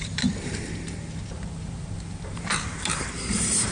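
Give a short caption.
Aerosol can of WD-40 Specialist Contact Cleaner spraying through its straw nozzle onto an electrical connector.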